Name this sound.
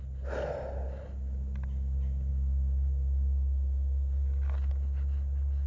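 rumble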